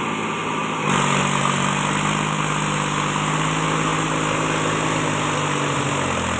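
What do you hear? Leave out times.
Mahindra 275 DI tractor's three-cylinder diesel engine running with a loaded trolley in deep mud.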